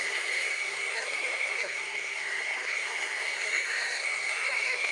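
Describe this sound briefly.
Numatic Henry Quick HEN70 cordless stick vacuum running on carpet: a steady high-pitched motor whine that holds without a break.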